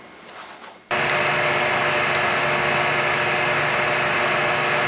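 Steady electrical hum with an even hiss, mechanical room noise, switching on abruptly about a second in and holding level after near-quiet room tone.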